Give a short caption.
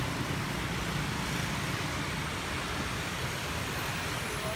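Steady roadway traffic: a dense stream of motorbikes, cars and trucks, including a container semi-truck, running past with a continuous engine and tyre rumble.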